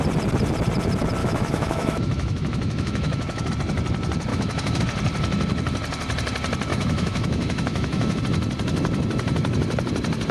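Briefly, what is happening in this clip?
Bell 47 helicopter's engine and rotor, heard from on board in low flight: a loud, steady, dense beating drone.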